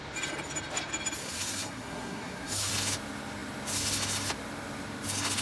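A wire brush scratching over a gear tooth, then a stick (arc) welder striking and crackling in three short bursts of about half a second each, with a low electrical hum under each burst as the rod builds up a broken cast-iron gear tooth.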